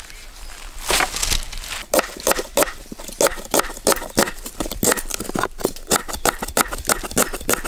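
Quick, regular chopping strokes, about four or five a second, from about two seconds in, after two single strikes in the first second or so.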